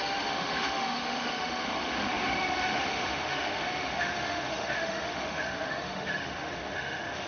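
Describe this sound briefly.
Kansas City Southern de México diesel-electric freight locomotives rolling slowly past, engines running, with high steady wheel squeal over the rumble of the wheels on the rails.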